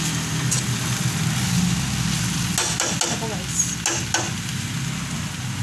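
Finished rice-noodle (bihon) stir-fry sizzling in an aluminium wok while a metal spatula stirs and tosses it, knocking against the pan several times about three seconds in and again around four seconds in. A steady low hum runs underneath.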